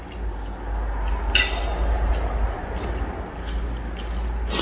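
A person eating with her hands: chewing a mouthful of rice and pulling apart fried chicken, with two sharp clicks, one a little over one and a half seconds in and one near the end. A low steady hum runs underneath.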